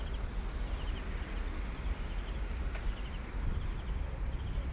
淡水區竿蓁里, New Taipei City - soundwalk
Walking along the track beside the MRT, Take a walk, Bicycle voice, MRT trains
Please turn up the volume a little. Binaural recordings, Sony PCM D100+ Soundman OKM II
New Taipei City, Taiwan, 5 April